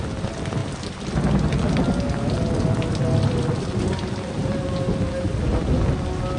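Heavy rain pouring down, a dense steady hiss of water on roofs and the flooded ground. A deep rumble swells underneath about a second in and stays.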